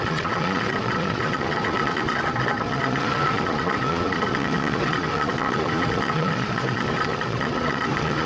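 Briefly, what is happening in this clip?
Street stock race car's engine heard from inside the caged cockpit, running loud and steady, its pitch rising and falling in short swings as the throttle is worked.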